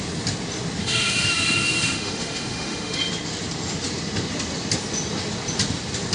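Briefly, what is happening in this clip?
Passenger train coaches running past on the rails, with steady clickety-clack of the wheels over the rail joints.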